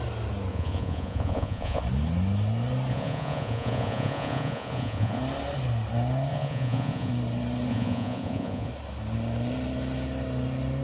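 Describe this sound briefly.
Off-road 4x4 engines revving hard and easing off over and over as they work through mud and over rough ground.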